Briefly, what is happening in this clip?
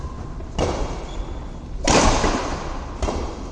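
Badminton rackets striking a shuttlecock back and forth in a rally.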